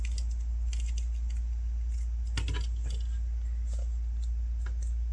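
Small, scattered plastic clicks and taps from a Figure-rise Standard Lite Goku model kit figure being handled, as a swap hand is pressed onto its wrist ball joint, over a steady low hum.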